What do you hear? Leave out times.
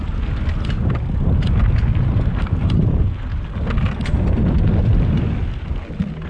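Mountain bike riding down a dirt trail: wind rushing over the microphone and tyre rumble, with frequent short clicks and rattles.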